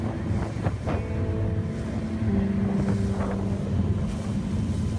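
Wind buffeting the microphone and water rushing past on a moving ferry, over the steady low rumble of the ferry's engine, with a few held tones about one to four seconds in.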